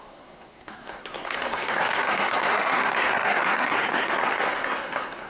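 Audience applause: it starts about half a second in, swells, holds steady, then fades away near the end.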